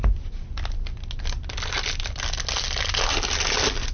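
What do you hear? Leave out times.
Foil wrapper of a Topps baseball-card jumbo pack torn open by hand.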